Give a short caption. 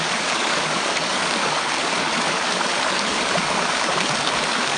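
Shallow rocky stream splashing and rushing over stones in small cascades, a steady, even water noise.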